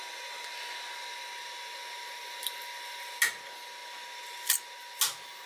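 A few sharp plastic clicks and taps as fingers press and pry at a 3D-printed part stuck to the BuildTak-covered print bed, the loudest three in the second half. Under them is a steady hum with a thin steady whine.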